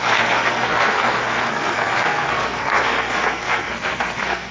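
Audience applauding: many hands clapping together in a dense patter that begins to die away in the last couple of seconds.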